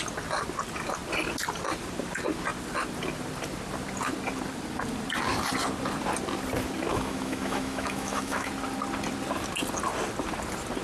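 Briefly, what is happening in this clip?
Two people chewing and biting pork and rice eaten by hand, with small crunches and wet mouth smacks throughout.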